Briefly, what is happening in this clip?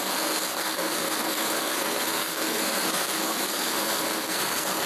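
Tesla coil firing, its sparks arcing off the top with a loud, steady, harsh buzz.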